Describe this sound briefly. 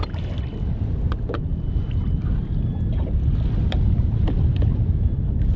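Steady low rumble of wind and water on a small boat, with a few sharp clicks of a knife on a plastic bait board as squid strips are cut.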